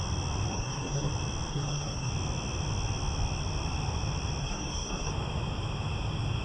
The Centrum, Austin, TX, USA - frogs in creek
Frogs croaking in a creek at night. Recorded with a Tascam DR40.